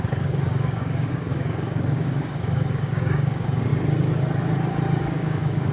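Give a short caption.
Motorcycle engine running steadily with a constant low hum, as the bike rides along.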